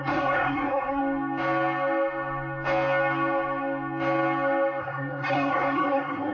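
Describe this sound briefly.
Several large bronze church bells of the tower of St. Johannes in Stift Haug ringing together.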